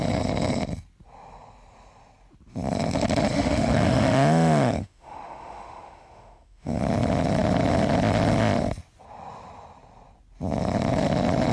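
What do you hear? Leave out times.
Orange tabby kitten snoring in its sleep, mouth open.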